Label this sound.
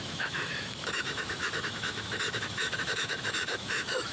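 breathing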